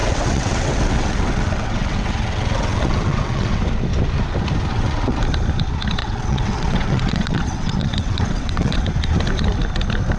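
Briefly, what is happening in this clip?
Motorcycle being ridden, its engine running under a steady rush of wind on the microphone.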